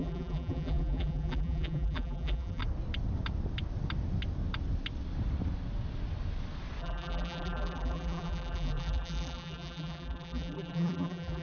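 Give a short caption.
Car driving in city traffic: steady road and engine noise.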